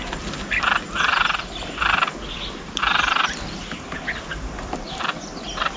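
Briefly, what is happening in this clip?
Small birds calling around a feeding table: many short chirps and calls throughout.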